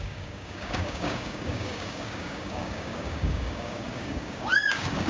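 Steady rush of water and wind noise, with one brief high-pitched cry that rises and falls near the end.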